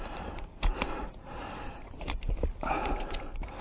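Scattered small clicks and rustles of climbing gear being handled on a rope: a foot ascender being clipped back onto the rope higher up. Two short stretches of hiss, near the start and about three seconds in.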